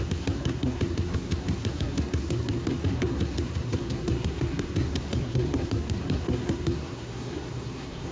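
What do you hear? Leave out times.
A No. 10 paintbrush tapping rapidly on fabric as it stipples green paint.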